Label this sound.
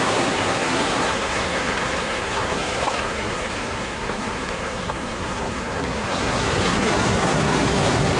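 ocean waves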